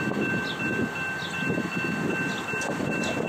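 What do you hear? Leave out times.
Railroad grade-crossing warning bell ringing steadily as a train approaches, over irregular low rumbling noise and small bird chirps.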